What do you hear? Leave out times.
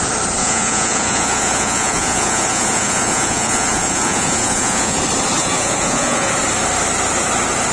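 Tractor-driven grain loader running steadily, its tractor engine and machinery making a constant mechanical din as grain is carried up a spout and poured into a tipper truck's bed.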